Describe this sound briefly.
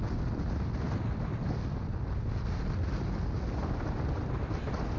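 Steady, loud wind noise buffeting the microphone of a camera mounted on the outside of a car at highway speed, with road noise from the moving car underneath.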